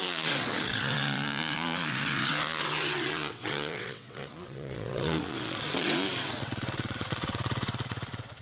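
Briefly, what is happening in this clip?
Honda CRF450 four-stroke motocross bike ridden hard round a dirt track, its engine revving up and dropping back again and again as the rider accelerates, shifts and backs off for jumps.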